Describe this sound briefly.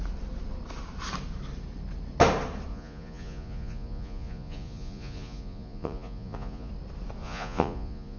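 A metal two-hole paper punch and paper sheets being handled: a few faint rustles and knocks.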